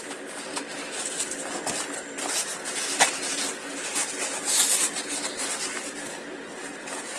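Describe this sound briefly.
Fabric mukluk rustling as its drawstring cord is pulled and tightened by hand through the D-rings, with scattered sharp clicks and snaps.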